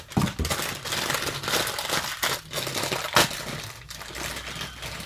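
Packing material crinkling and rustling as hands dig through a cardboard mail box to pull out the next boxed vinyl figure, with irregular crackles and sharp ticks.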